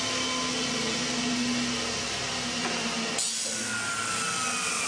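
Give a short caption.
Wood shaper, a 3-horsepower motor, spinning a neodymium-magnet wheel with a loud, steady whir and hum.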